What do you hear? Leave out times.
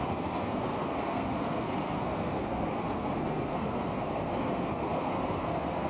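Heavy storm surf breaking over rocks and a pier: a loud, steady wash of breaking waves and foam, with no single wave standing out.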